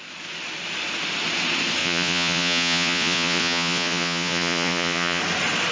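Hornby OO gauge model train running past on its track, its wheels rolling over the rails with a low motor hum, swelling to a peak about two and a half seconds in and then fading.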